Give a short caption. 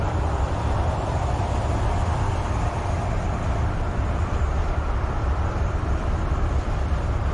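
Semi truck's MaxxForce 13 diesel engine pulling steadily at highway speed, heard inside the cab as a continuous low drone mixed with tyre and road noise.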